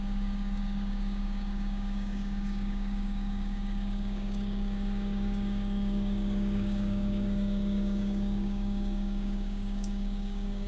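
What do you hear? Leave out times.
Cat CW34 pneumatic-tyre roller's diesel engine idling steadily at about 1000 rpm, heard from inside the cab, with an even, unchanging hum.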